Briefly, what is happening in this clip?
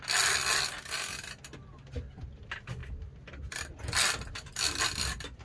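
A heavy big-game lever-drag reel being cranked in short bursts, its gears and drag buzzing with each spell of winding as line is worked in against a tuna on the line.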